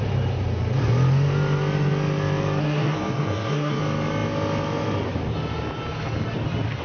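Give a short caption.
Yamaha side-by-side UTV engine running under way, heard from the cab.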